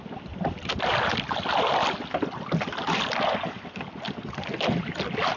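Water splashing and lapping against a small boat's hull in two longer washes, with scattered clicks and knocks as the handline is worked over the side.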